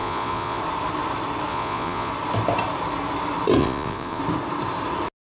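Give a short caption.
Stainless steel pot of fern fronds boiling on a gas stove, giving a steady hiss.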